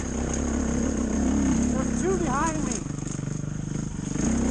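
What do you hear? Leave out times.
Off-road dirt bike engine running under constantly changing throttle while riding a slippery singletrack, heard from the rider's own bike. The engine note rises and falls, with brief drops in loudness where the throttle eases off.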